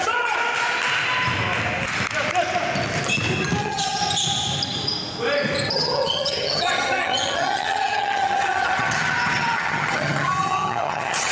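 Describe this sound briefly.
Live basketball game sound in a large gym: sneakers squeaking on the hardwood court, the ball bouncing, and players' voices calling out, with many squeaks and bounces packed closely together.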